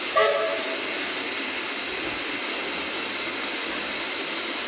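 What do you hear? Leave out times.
Steam hissing steadily and loudly from the DD17 steam locomotive.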